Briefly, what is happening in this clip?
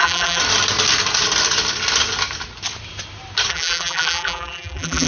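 Hydraulic floor jack being let down under the car.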